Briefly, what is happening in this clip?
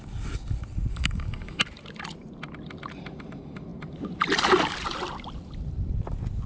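A largemouth bass released into shallow, rocky lake water: handling clicks and water sloshing over a low rumble.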